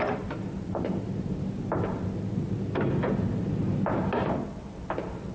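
Hard-soled footsteps and a wooden door being opened and handled: a string of sharp knocks and clicks, single or in pairs, about a second apart.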